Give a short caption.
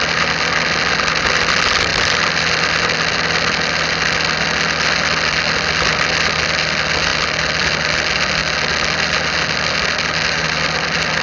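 Motorcycle engine running steadily while riding along a road, under wind and road noise on the camera's microphone.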